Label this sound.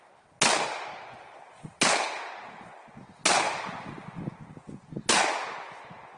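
pistol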